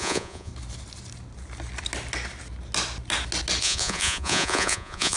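Disposable latex gloves pulled from their box and worked onto the hands: a soft rustle at first, then from about three seconds in a quick, irregular run of sharp snaps and slaps of the stretched latex.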